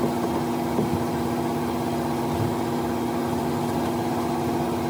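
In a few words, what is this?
machine hum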